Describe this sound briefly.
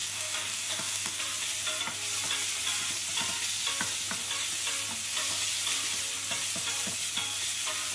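Chicken pieces frying in a pan, stirred with a wooden spoon: a steady sizzle broken by irregular light scrapes and taps of the spoon, over a low steady hum.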